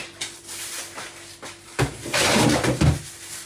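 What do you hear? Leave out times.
Kitchenware being handled: scattered knocks and clatters of dishes and utensils.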